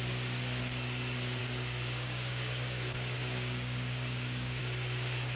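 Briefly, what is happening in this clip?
Steady low hum with a faint hiss: the background noise of a recorded air traffic control radio frequency with no one transmitting.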